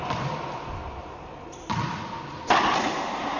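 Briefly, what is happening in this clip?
Racquetball rally practice: the racquet cracks against the ball and the ball smacks off the wall and bounces on the hardwood floor, a string of sharp, irregular impacts that echo around the enclosed court.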